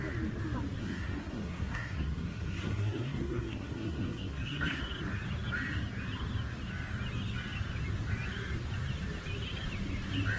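Birds chirping in many short, high calls over a steady low rumble.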